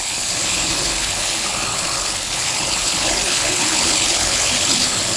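Electric sheep-shearing machine with an overhead-driven handpiece, running with a steady whir. Faint voices are heard about halfway through.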